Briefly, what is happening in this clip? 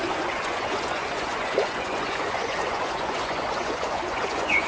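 Steady rush of a flowing stream.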